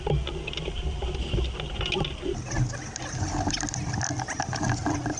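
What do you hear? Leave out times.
Rustling and scattered light clicks close to the microphone as the seat harness is fastened and tightened around a driver in a racing-car cockpit.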